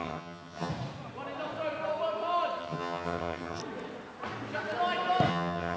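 A football being kicked, three sharp thuds about two seconds apart, with players' voices calling out.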